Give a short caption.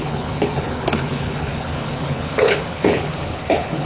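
Marinated mushrooms sizzling in a kadhai of hot masala while a steel spoon stirs them.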